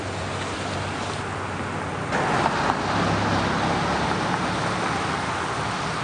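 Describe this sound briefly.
Cars driving slowly on an icy, snow-covered road: engines running under a steady hiss of road noise.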